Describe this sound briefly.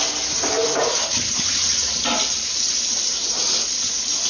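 Pot of chicken and dumplings simmering, a steady watery bubbling hiss with a few faint clicks.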